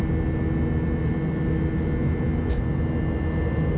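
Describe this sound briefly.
Airliner cabin in flight: the jet engines and rushing air make a steady, unbroken drone, a deep rumble with a few steady whining tones over it.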